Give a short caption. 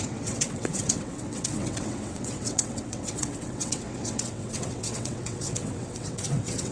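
A small puppy's claws clicking and pattering irregularly on a laminate floor as it walks.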